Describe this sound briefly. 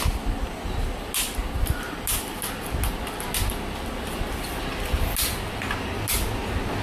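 Black plastic flip-lock clips on an aluminium tripod's telescoping legs snapping as the leg sections are pulled out: about eight sharp clicks, irregularly spaced.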